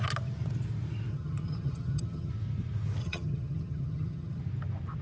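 Screwdriver working the screws of a Jeep Wrangler's plastic steering-column shroud: a few scattered light clicks and taps, the sharpest near the end, over a steady low hum.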